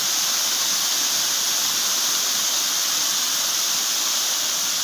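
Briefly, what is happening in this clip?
Rain-fed waterfalls pouring down a rock face and stone steps: a steady, loud rush of falling water.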